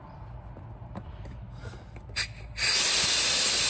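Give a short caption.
Air hissing out through an opened valve on an inflatable boat's tube.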